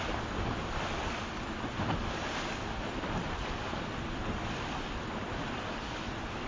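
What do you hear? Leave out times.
Open-water ambience: wind buffeting the microphone and water noise, with boat engines running at idle underneath.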